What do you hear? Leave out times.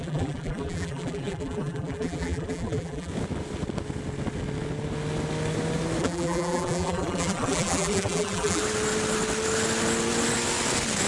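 Motorcycle engine running at road speed with wind rushing over the microphone.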